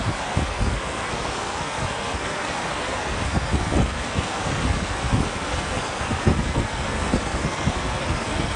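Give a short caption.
Heavy rain falling steadily in an even hiss.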